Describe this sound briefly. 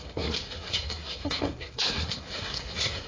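West Highland white terriers moving about on a metal-topped table: a scattering of short taps and scrabbles from their claws, with small dog noises among them.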